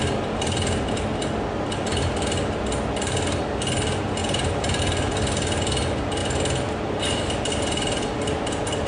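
Quanser rotary inverted pendulum's servo motor and gearbox whirring faintly in short, irregular bursts as the controller jerks the arm back and forth to keep the pendulum balanced, with a thin high tone that comes and goes.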